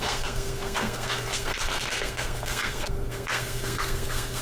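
Ranch dip mix packet crinkling and rustling as the powder is shaken and tapped out into a small plastic bowl: an irregular run of quick dry crackles and taps.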